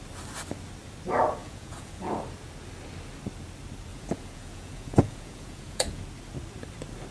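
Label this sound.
room tone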